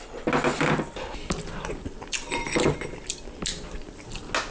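Spoon clinking and scraping against a ceramic bowl as the last of the egg soup is scooped out, with several short irregular clicks and brief slurping mouth sounds as a spoonful is eaten.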